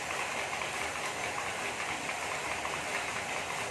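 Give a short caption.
Road bike's rear tyre spinning on an indoor trainer as it is pedalled: a steady whirring hiss with a low hum that comes and goes.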